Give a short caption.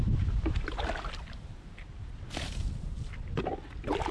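Water splashing and sloshing in irregular bursts as it is poured onto fresh concrete to cure it.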